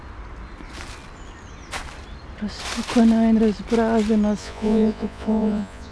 poplar tree, river drava, melje - bark
Malečnik, Slovenia, 6 April 2014, ~15:00